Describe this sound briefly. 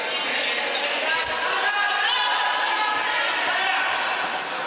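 Indoor basketball game: the ball bouncing on the court amid players' and spectators' voices, with short high squeaks or calls throughout.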